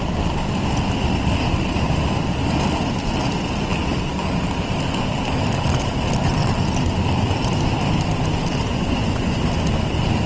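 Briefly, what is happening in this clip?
Steady rumble and rattle of model railway wagons rolling along the track, picked up by a camera riding on the train, with a few faint clicks.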